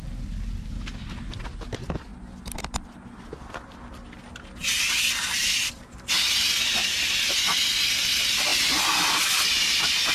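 Water from a garden hose spraying onto a dirty evaporator coil to rinse it, a steady hiss that starts about four and a half seconds in and breaks off briefly once. Before it there is only a low rumble and a few clicks.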